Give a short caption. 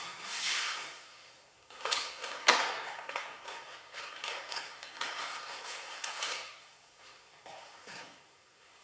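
Cardboard box and plastic insert of a Funko Pop vinyl figure being handled and opened.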